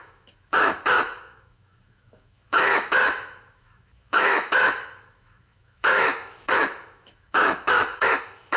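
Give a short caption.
A crow cawing.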